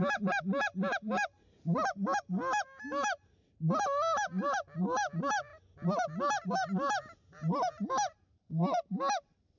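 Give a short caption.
Hand-blown Canada goose calls.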